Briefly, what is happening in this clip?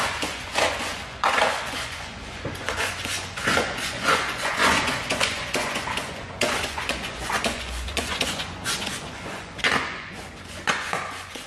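Hand trigger spray bottle squirting slip solution in many quick, irregular squirts, mixed with the crinkle of plastic protection film being peeled back and handled.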